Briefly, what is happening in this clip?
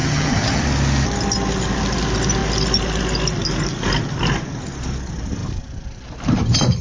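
Brimont TM 325 skidder's Deutz five-cylinder diesel engine running close by and steadily.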